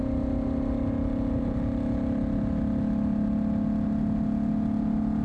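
Porsche 917/10's flat-12 engine running hard, its pitch slowly rising, heard from the open cockpit with rushing wind. The engine note cuts off suddenly near the end.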